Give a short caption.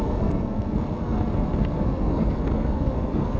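Steady rush of wind on the microphone mixed with tyre and road noise from travelling fast downhill on asphalt, with a low hum running underneath.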